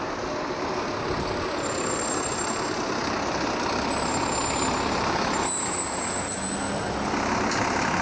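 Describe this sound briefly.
Fire department ladder truck's diesel engine running as the truck pulls out and drives past, growing louder as it comes close.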